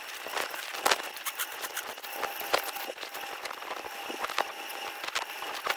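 A dental scaler working on a poodle's teeth during a scaling (tartar removal). There is a steady faint whine and a hiss of water spray, with frequent sharp clicks and scrapes as the metal tip meets the teeth.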